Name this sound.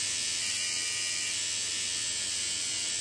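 tattoo machine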